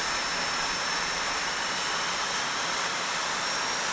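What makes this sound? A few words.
model turbine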